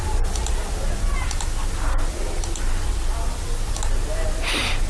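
Computer mouse clicking: four quick press-and-release clicks about a second apart, as snap-mode checkboxes are ticked in a software dialog. A short breathy rush comes near the end, over a low steady hum.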